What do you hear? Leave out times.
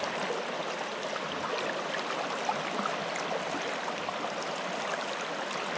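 River current flowing steadily around waders in a shallow, fast stretch: an even wash of moving water with fine crackle.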